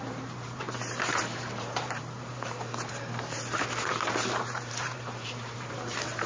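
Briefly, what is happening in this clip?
Room tone of a classroom: a steady low electrical hum under scattered brief rustles, knocks and faint voices.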